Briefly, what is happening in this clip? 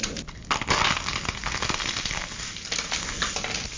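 Glitter-coated soap cubes crushed and squeezed in the hands.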